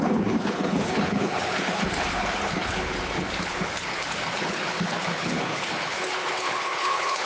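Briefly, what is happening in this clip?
Rain falling steadily.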